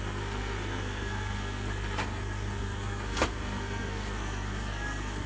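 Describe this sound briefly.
Coffee vending machine running with a steady motor hum as it mixes and dispenses chocolate and milk into a paper cup.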